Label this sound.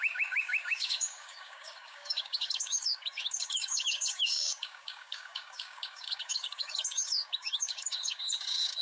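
goldfinch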